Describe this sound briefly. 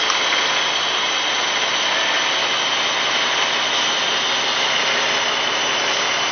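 Heavy truck engine running steadily as it moves a loaded boat trailer down a launch ramp, growing slowly louder, with a few faint ticks.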